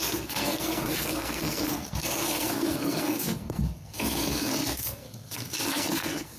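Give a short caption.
Hand milking a cow into a partly filled plastic bucket: milk squirting from the teats into the milk with a hissing, splashing sound.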